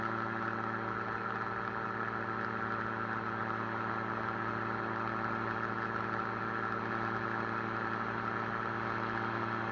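Air Command gyroplane in flight, its engine and pusher propeller running at a steady, unchanging pitch.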